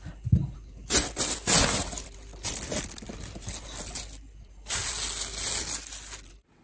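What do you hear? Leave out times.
Plastic shopping bags rustling and crinkling in repeated bursts as groceries are handled.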